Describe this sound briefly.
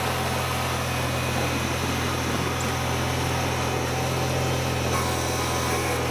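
Wheel Horse 520-H garden tractor engine running steadily at working speed as the tractor pushes snow with its front blade.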